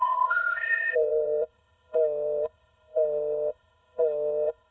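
Telephone network tones: three short tones stepping up in pitch, the special information tone that marks a call that cannot be completed, followed by a busy signal of two tones together pulsing about once a second, four pulses long.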